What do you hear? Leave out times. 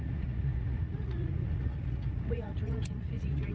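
Steady low rumble inside a Eurostar train carriage, with a constant hum, and passengers' voices chattering faintly in the background.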